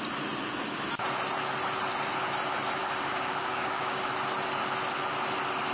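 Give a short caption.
Steady drone of engines running.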